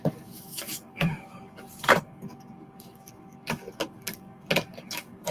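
A package being opened and handled by hand: irregular crinkles and rustles, the loudest about two seconds in, over a faint steady hum.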